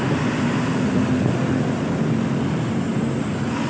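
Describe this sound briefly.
Mercedes-Benz coach's rear diesel engine running close behind the bus.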